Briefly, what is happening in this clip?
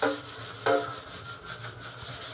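Steel wire scrubber scouring a stainless steel kitchen sink: a fast, steady rasping rub.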